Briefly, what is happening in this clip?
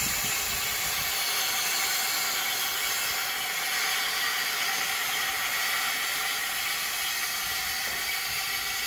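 Small steam engine driving an Edwards-type wet air pump, with steam hissing steadily as it blows off around the cylinder.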